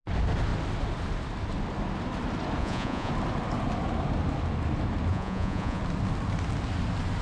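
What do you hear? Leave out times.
Steady wet-weather street noise: an even hiss of rain on wet pavement, with wind rumbling on the microphone.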